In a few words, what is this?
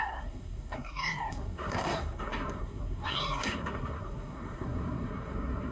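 kitten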